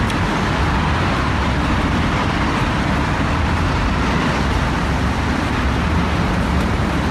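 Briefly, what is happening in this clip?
Steady street traffic noise, an even low rumble of cars on the road alongside.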